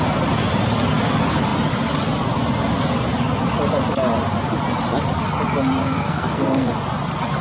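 Outdoor ambience: a steady low rumble under a continuous high insect drone. Brief faint wavering calls come about three and a half seconds in, with one sharp click just after.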